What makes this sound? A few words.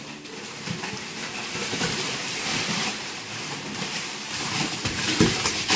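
plastic wrap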